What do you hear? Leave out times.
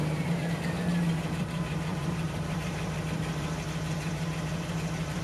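1991 Pontiac Firebird's 305 small-block Chevy V8 idling steadily through a new Thrush Hush muffler, a pretty quiet exhaust note.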